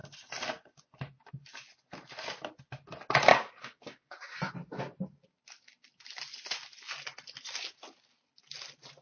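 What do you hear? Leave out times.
Hands tearing open a sealed box of hockey trading cards and handling its wrapped packs.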